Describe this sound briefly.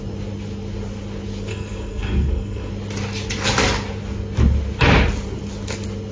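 Kitchen cupboard and counter handling.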